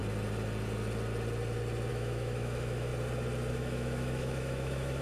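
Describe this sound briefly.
Kawasaki Z900RS's inline-four running through its stock exhaust while cruising.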